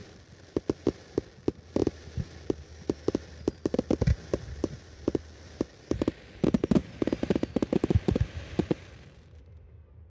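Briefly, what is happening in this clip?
Fireworks display: a long, rapid string of sharp bangs from bursting shells over a steady hiss.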